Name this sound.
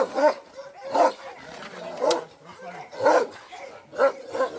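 dog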